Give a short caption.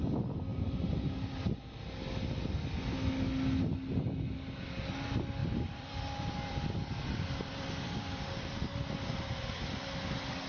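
Volvo EC200E excavator's diesel engine running with a steady hum while the boom and bucket are worked.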